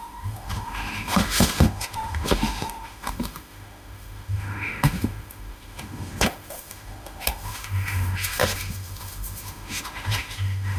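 Scattered light clicks and taps with soft rustling as the opened Sony Xperia 5 and its removed glass back panel are handled and set down; the sharpest clicks fall about five and six and a half seconds in.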